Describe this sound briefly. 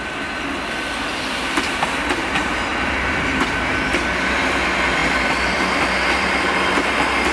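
GWR Class 800 Intercity Express Train running past: a steady rumble and hum with a thin whine and scattered wheel clicks over the rail joints.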